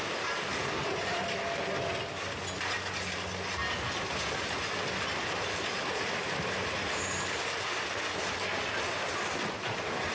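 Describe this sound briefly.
High-reach demolition excavator's hydraulic crusher jaws tearing into a concrete and steel building, with continuous clattering and grinding of breaking concrete and falling rubble and a few louder surges of crashing debris.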